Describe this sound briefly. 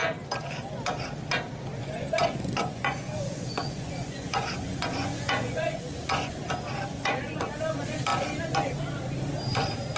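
Chicken pieces sizzling in oil on a large flat tawa griddle.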